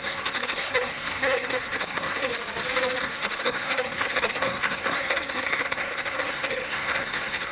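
Small electric motors driving the plastic tracks of a Lego crawler-transporter model: a steady whir with a wavering hum and a fast, fine clicking of the track links.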